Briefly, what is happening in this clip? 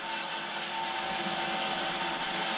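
Dense, loud noise drone from prepared electric guitars played through amplifiers and effects.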